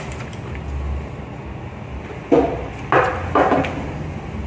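Paper and plastic food wrapping being handled: a few short crinkles, three of them close together past the middle, over a faint steady room hum.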